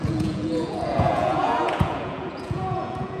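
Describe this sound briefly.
A volleyball being hit and passed again and again, with sharp slaps and thuds of hands and arms on the ball at irregular intervals. Players' voices and calls sound throughout, echoing in a large hall.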